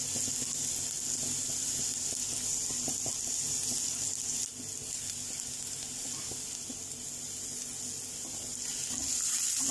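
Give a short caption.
Chopped garlic sizzling in hot oil in a pan, stirred with a spatula. The sizzle steadies.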